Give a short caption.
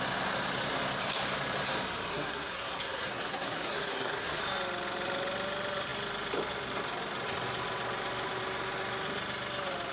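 Kioti compact tractor's engine running while the front-end loader and grapple are worked to pick up a log.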